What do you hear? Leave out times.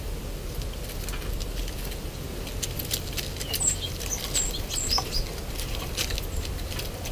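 Small songbirds feeding on seed scattered on a snowy porch floor: faint scattered pecking and hopping clicks.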